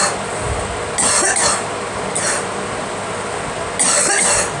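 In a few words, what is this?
cough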